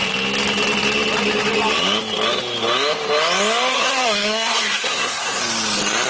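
Second-generation Toyota MR2's engine revved hard during a burnout, its pitch swinging up and down several times, most strongly from about two to five seconds in.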